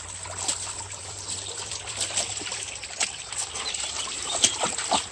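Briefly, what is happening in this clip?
Small shallow brook trickling over stones.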